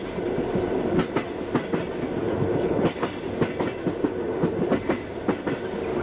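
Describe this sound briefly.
Train wheels clattering over the rails: a steady running rumble with frequent clacks and knocks as a moving train rolls on.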